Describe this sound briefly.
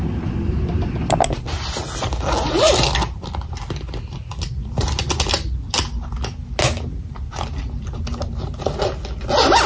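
Zipper of a fabric pencil pouch being pulled and the pouch and its contents handled, in a string of short scratchy strokes with a few sharper clicks.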